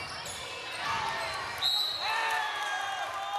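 Basketball game sounds in a gym: a ball bouncing on the hardwood court, sneakers squeaking and voices shouting, with several sliding squeaks and shouts in the second half.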